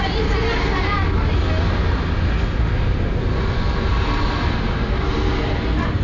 Xindian District - chat
in the Park, Engineering Noise, Several chat between foreign workers and the elderly, Zoom H4n+ + Soundman OKM II
New Taipei City, Taiwan, 28 June 2012, ~16:00